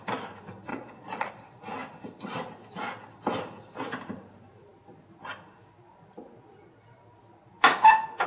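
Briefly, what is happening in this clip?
Hex-key wrench tightening the cowling bolts on a dry scroll pump: a series of light metallic clicks and taps.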